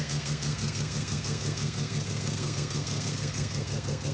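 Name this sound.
car engine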